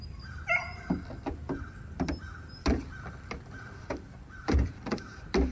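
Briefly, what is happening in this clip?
Goat's hooves knocking on a car's metal hood and roof.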